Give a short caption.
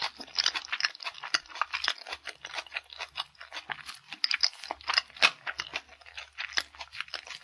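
Close-miked eating sounds: a rice ball studded with seaweed flakes and marinated raw salmon and shrimp being chewed, with dense, rapid, irregular wet clicks and smacks of the mouth.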